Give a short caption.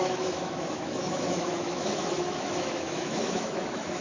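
Several small youth dirt bikes racing together, their engines buzzing and revving, the pitch rising and falling as they take the jumps, heard inside an indoor arena.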